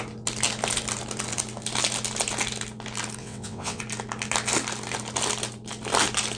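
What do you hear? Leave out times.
Trading-card pack wrapper crinkling in the hands as it is opened.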